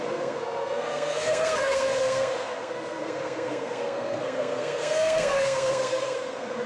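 Formula One racing cars at high revs, a steady engine drone with two louder passes about one and five seconds in, each rising briefly in pitch and then dropping as the car goes by.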